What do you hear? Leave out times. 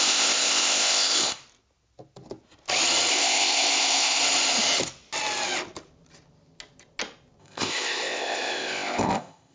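Cordless drill-driver driving wood screws through plywood into a timber frame.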